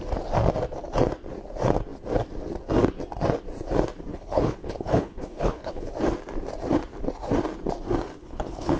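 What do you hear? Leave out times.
Big bites of hard, crunchy packed ice being bitten and crushed between the teeth: a dense, unbroken run of sharp crackling crunches.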